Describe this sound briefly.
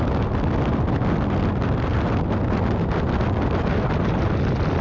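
Steady wind noise blasting the microphone of a camera on a moving motorcycle, with the bike's engine running underneath at a steady cruising speed.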